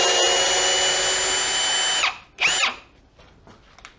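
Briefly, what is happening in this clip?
Ridgid cordless drill in low gear (speed one) driving a long timber-lock screw into a wooden beam.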